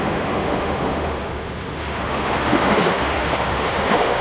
鹽寮漁港, Shoufeng Township - Small fishing port
Small fishing port, Very hot weather, Sound of the waves
Zoom H2n MS+ XY